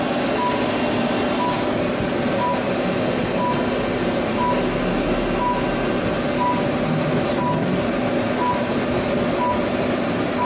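Therapy laser unit giving short, high beeps about once a second while its handheld probe is applied to the neck, marking that the laser is emitting.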